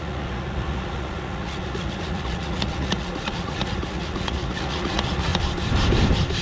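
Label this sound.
hammer drill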